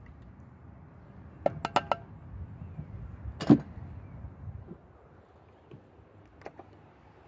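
A metal food can knocked against the rim of a cast iron dutch oven while it is emptied: four quick ringing taps about one and a half seconds in, then one louder, deeper knock about three and a half seconds in, with a single lighter click near the end.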